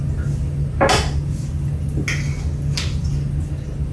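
Knife and fork working through a bacon-wrapped sausage roll on a plate: one sharp clink or scrape of cutlery on the plate about a second in, then two fainter ones, over a steady low hum.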